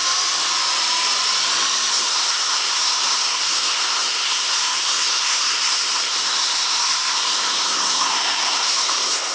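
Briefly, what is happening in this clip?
Small electric motors and rotor blades of an indoor radio-controlled toy helicopter running in flight.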